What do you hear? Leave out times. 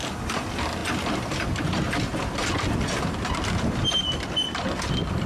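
Narrow-gauge passenger coaches rolling past, their wheels clicking and clattering over the rail joints.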